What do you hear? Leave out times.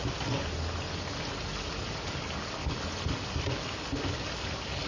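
Onions and liquid sizzling steadily in a wok on a high gas flame as raw lamb pieces are dropped in by the handful, with a few soft thuds and splashes as the meat lands.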